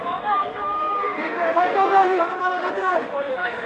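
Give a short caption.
Spectators chatting and calling out, several voices overlapping throughout with no single speaker standing out.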